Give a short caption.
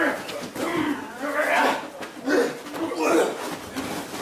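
People's voices talking and calling out over one another, the words not made out.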